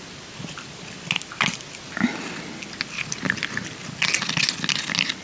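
A cat chewing dry food pieces from a hand, with irregular crisp crunches, a few early on and more rapid ones in the last two seconds.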